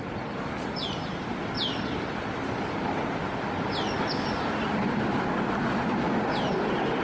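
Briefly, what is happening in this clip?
SMRT North-South Line MRT train running past on the track.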